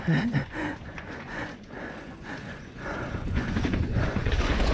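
Downhill mountain bike heard from the rider's helmet camera: tyres rolling on concrete, with the bike rattling and wind rumbling on the microphone. From about three seconds in it grows louder and clatters as the bike drops down concrete steps. A brief loud shout comes just after the start.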